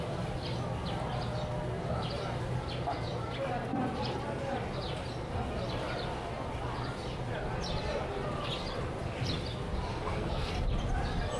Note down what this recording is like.
Small village, The sound of the kitchen, birds sound, Zoom H2n MS +XY